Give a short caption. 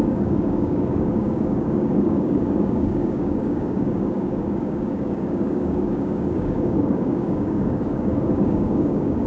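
Steady drone of a car driving, heard from inside the cabin: engine and tyre noise holding an even level throughout.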